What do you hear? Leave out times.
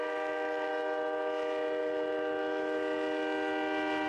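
Horn of a railway snowplow train sounding a short blast.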